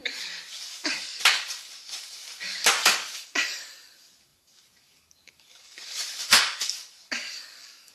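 Bubble wrap popping and crinkling under a toddler's bare feet: a few sharp pops, the loudest about six seconds in, among the crackle of shifting plastic.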